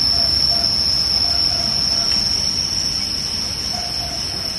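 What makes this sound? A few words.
insects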